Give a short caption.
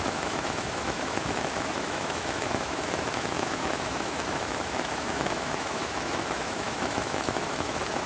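Heavy rain falling steadily on a tent tarp and the surrounding forest, with scattered drops tapping.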